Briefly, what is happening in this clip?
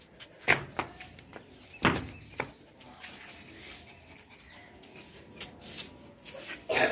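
Irregular light clicks and taps of steps on a concrete floor as a dog walks about.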